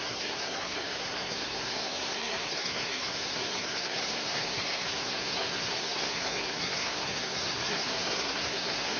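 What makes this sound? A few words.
rain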